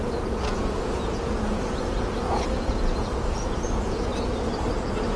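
Honeybees humming from an open hive, a steady even buzz.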